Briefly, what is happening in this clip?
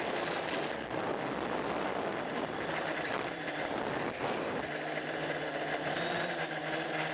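A drone's motors and propellers whirring right at the onboard microphone.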